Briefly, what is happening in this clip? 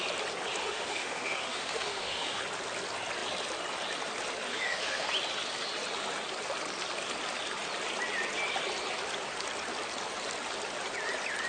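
A stream flowing steadily, with birds chirping now and then over the rush of the water.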